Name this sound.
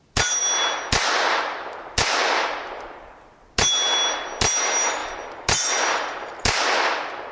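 pistol gunshots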